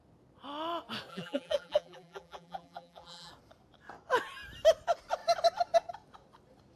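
Several women laughing heartily in rapid, pulsing bursts, loudest about four to six seconds in.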